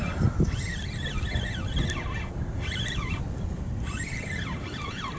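Wind rumbling on the microphone, with high wavering chirps coming and going over it.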